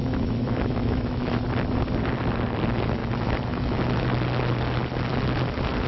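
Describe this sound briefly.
Multirotor drone's motors and propellers running with a steady hum, picked up close by the drone's own onboard camera, with wind rushing over the microphone.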